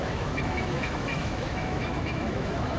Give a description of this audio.
This is a recording of the harbour located in Valdivia. I used Sennheiser MS microphones (MKH8050 MKH30) and a Sound Devices 633.